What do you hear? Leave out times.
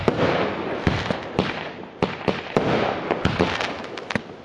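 Small-tube multi-shot firework cakes firing a rapid barrage.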